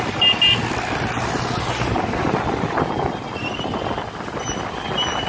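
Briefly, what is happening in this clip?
Steady engine and road noise of a moving vehicle in town traffic.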